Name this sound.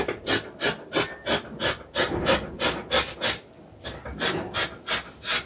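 scissors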